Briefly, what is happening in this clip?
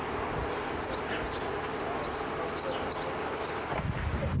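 Outdoor ambience of indistinct voices and low buffeting.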